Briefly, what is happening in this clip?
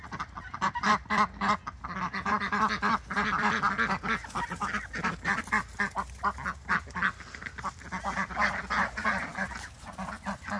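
A flock of domestic ducks quacking rapidly and continuously, many birds calling at once.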